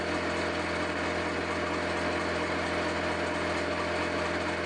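Miniature live-steam locomotive's motion turning over steadily on a stand, its wheels, coupling rods and valve gear running with a continuous mechanical whirr and clatter while driving the axle pump. The sound cuts out briefly near the end.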